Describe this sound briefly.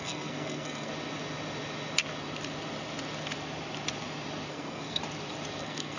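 Scattered small metal clinks and ticks from a torque wrench and socket being handled and fitted to a fuel filter drain plug.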